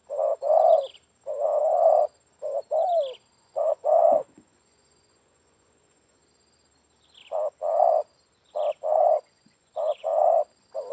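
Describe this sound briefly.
Spotted dove cooing over and over in quick pairs of low notes, one pair after another.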